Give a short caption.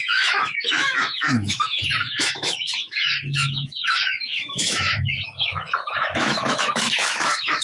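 A flock of Rhode Island Red hens clucking and calling as they feed, with scattered short clicks and rustles.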